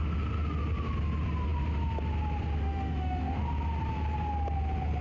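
Siren wailing: one tone that rises, slides slowly down, swells up again about three and a half seconds in and falls away, over a steady low rumble.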